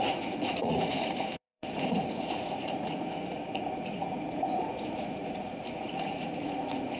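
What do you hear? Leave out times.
Cats eating from a plastic tray: small wet chewing and crunching sounds throughout.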